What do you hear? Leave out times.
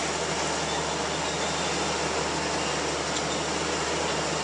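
Steady, dense industrial din: crawler bulldozers' diesel engines running and steam hissing off hot slag, while a string of slag ladle wagons rolls slowly along the track with brief high wheel squeals.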